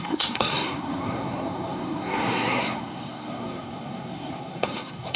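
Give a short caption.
A few small clicks and taps of hands on the opened laptop and desk.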